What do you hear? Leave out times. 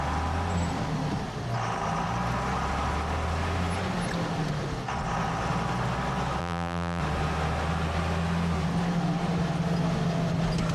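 Tractor engine running steadily while driving, heard from the cab with the windscreen open, its pitch rising and falling a few times as the engine speed changes.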